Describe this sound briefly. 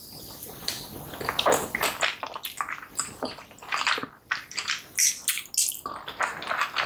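Close-miked wet chewing of a prawn dumpling in chilli oil with the lips closed: a dense, irregular run of squelches, smacks and clicks from the mouth.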